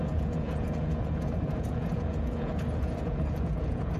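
Car engine running steadily under load as the car climbs a steep mountain road, heard from inside the cabin.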